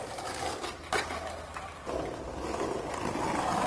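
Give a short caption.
Skateboard wheels rolling over paving slabs, with three sharp clacks of the board hitting the ground spread through the clip.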